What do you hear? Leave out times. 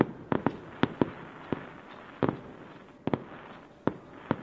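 Aerial fireworks display: shells bursting in a rapid, dense barrage of sharp bangs.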